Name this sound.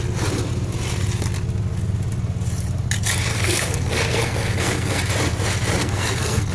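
ice cubes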